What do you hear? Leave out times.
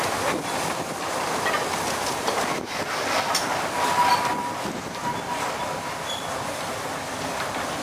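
Narrow-gauge steam locomotive running with its train, a steady rhythmic beat of wheels and exhaust that builds in loudness.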